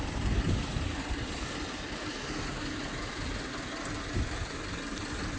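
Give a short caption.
Road traffic on a city street.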